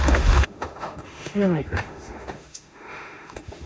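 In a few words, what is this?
footsteps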